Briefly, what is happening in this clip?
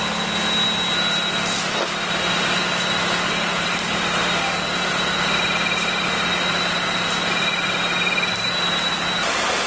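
A fire engine's engine runs steadily to drive the pump, under a constant rush of noise.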